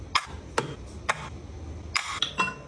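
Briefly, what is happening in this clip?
Close-up handling of skincare bottles and their packaging: irregular clicks and taps of bottles, caps and jars being picked up and set down, and the scrape and rustle of a cardboard box being opened.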